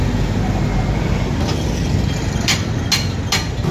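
Steady engine and road traffic noise, with three sharp metallic clinks about 0.4 s apart in the second half, from metal tire tools being handled.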